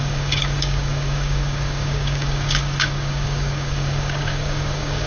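A steady low electrical hum with a few small, sharp clicks: a pair about half a second in, another pair around two and a half seconds in, and one more near the end.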